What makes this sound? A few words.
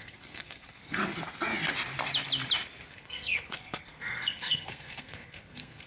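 crow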